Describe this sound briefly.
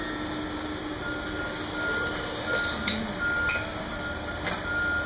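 Pallet jack working on a warehouse floor.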